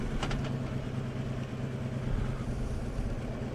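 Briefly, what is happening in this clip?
Harley-Davidson motorcycle engine running on the move, heard from a mic inside a helmet with the visor closed.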